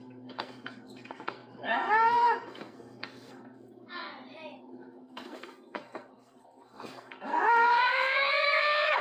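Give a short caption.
Paper bag crackling, with scattered clicks and scrapes, as live blue crabs are tipped from it into a pot of boiling water, over a steady low hum.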